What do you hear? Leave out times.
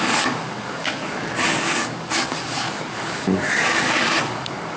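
Restored Japanese-style knife slicing thin rounds off a hand-held apple.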